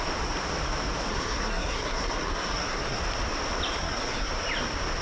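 Insects droning, one steady high-pitched note, with a few short bird chirps in the second half over a steady background hiss.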